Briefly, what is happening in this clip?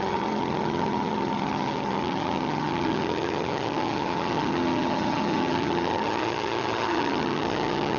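Predator Ghost 212cc single-cylinder four-stroke racing engine making a full dyno pull under load, its revs climbing steadily from about 3,200 to about 6,000 rpm.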